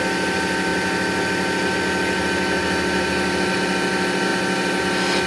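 Steady hum from the DaVinci AiO 3D printer's fans, running with the print finished, with a few steady whining tones and a faint regular pulse about three times a second.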